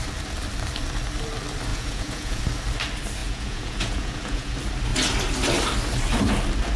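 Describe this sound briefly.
Curry laksa broth boiling hard in a stainless-steel pot, a steady bubbling over a low hum.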